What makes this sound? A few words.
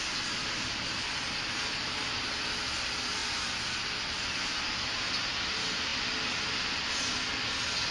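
elevator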